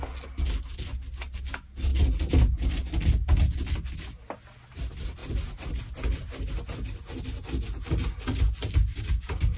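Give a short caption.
Small microfiber paint roller rubbing back and forth over wet paint on a panel door, in repeated strokes with a few short pauses. In between, a paint brush is stroked along the door's panels.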